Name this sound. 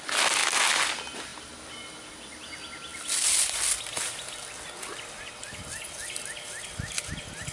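leaf rustling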